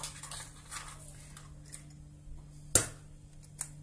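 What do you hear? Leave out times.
Handling sounds while eggs are cracked into a glass mixing bowl.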